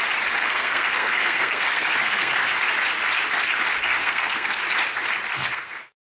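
Audience applauding at the end of a lecture: dense, steady clapping that cuts off abruptly about six seconds in.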